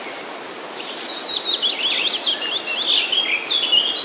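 A small songbird singing a fast run of high chirping notes, starting about a second in, over a faint steady background hiss.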